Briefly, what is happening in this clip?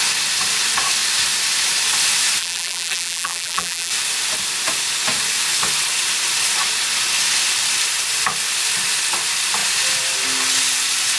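Diced bacon sizzling steadily in a frying pan as it is stirred with a wooden spoon, with scattered short clicks and pops over the hiss of the fat.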